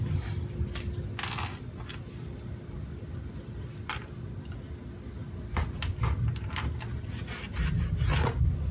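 Kitchen knife cutting raw pork on a plastic cutting board, with scattered clicks and taps as the blade meets the board and slices of meat are moved; a sharp knock comes near the end. A low rumble swells about seven and a half seconds in.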